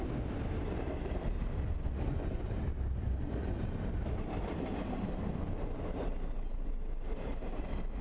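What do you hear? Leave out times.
Double-stack intermodal freight train's container well cars rolling past: a steady, loud rumble and clatter of steel wheels on the rails.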